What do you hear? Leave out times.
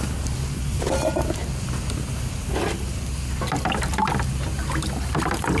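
Fresh beans being shelled by hand and dropped into a ceramic bowl.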